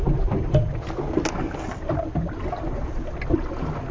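Wind buffeting the microphone and water moving against a small boat's hull, with a few light knocks and taps.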